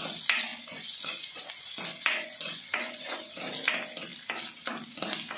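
Shallots and ginger sizzling in hot oil in an iron wok, stirred with a plastic spatula that scrapes and knocks against the pan over and over.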